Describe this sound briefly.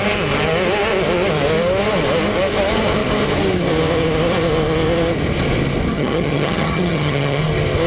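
Off-road race car's engine heard from on board while racing across desert terrain, running hard with its pitch rising and falling as the throttle is worked, over constant rushing noise.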